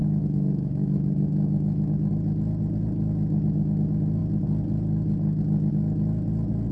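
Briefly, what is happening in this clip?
Honda K20A3 2.0-litre inline-four idling steadily, just after being started.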